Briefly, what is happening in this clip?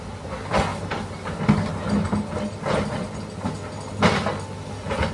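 Small electric motors and gearing of a motorised toy excavator running with a steady hum.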